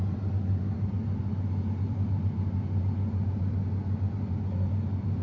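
John Deere X9 combine harvester running steadily under load while harvesting wheat, heard from inside the cab: an even low drone with a steady hum.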